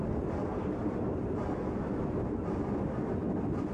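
FS Gr. 625 steam locomotive and its train rolling slowly along a station platform, heard under steady wind rumble on the microphone.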